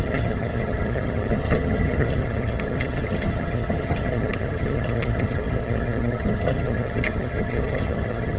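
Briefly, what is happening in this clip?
A passenger train running along the rails, heard from inside the car: a steady rumble with a low hum, and a few faint clicks.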